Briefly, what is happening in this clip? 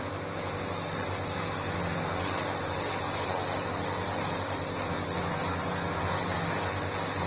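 Stihl pressure washer running steadily: a hum, with the hiss of its water jet spraying onto patio paving slabs.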